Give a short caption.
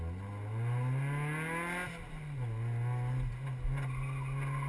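Mazda MX-5 Miata's four-cylinder engine heard from inside the cabin.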